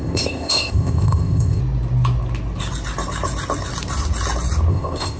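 A fork stirring a wet batter of egg, oat flour, grated carrot and chopped tomato in a ceramic plate, with quick small clicks and scrapes of the fork against the plate. Two sharp knocks come about half a second in.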